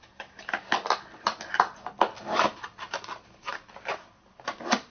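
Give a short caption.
Cardboard deck boxes and decks of sleeved trading cards being handled: paper and plastic rustling, scraping and light clicks.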